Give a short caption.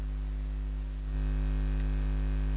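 Steady, loud electrical mains hum with a buzzing row of higher overtones.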